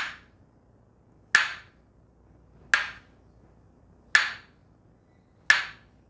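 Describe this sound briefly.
Tok Sen wooden mallet striking a wooden wedge held against the neck and shoulder.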